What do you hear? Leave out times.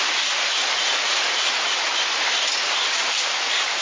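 A hand rubbing spray-on bike cleaner into a BMX frame: a steady scrubbing of skin and cleaner on the painted metal.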